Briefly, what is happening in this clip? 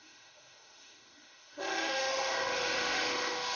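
BNSF diesel locomotive's air horn sounding for a grade crossing.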